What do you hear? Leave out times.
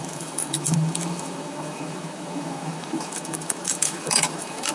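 Light clicks and clacks of wooden popsicle sticks being handled, set down and tapped against each other and the tabletop, scattered and irregular.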